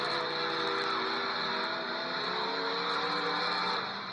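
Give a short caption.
Demolition derby car engines revving hard at several different pitches as the cars push and ram in a cluster.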